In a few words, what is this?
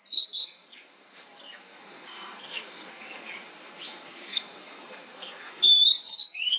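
magpie-robin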